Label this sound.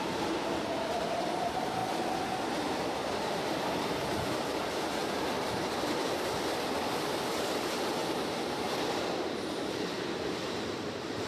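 subway train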